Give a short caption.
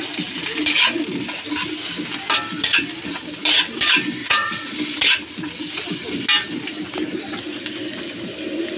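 A metal spatula scrapes and clanks against a wok as sliced onions and green onions sizzle in hot oil. The clatter comes in irregular strokes.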